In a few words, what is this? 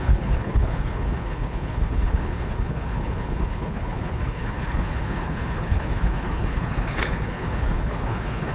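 fire truck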